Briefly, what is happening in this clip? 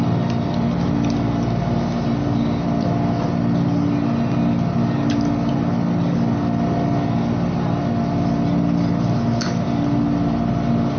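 Kitchen knife clicking and scraping against a cutting board while gutting a small ponyfish: scattered sharp clicks.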